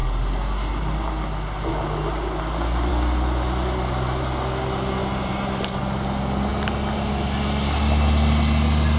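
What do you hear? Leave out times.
McNeilus front-loader garbage truck pulling away, its engine pulling up through several gear changes.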